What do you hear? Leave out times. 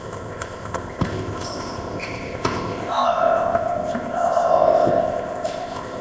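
Table tennis balls being struck, sharp irregular clicks of ball on bat and table from several tables at once, over a hubbub of voices.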